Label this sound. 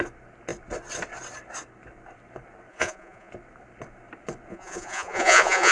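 spoon stirring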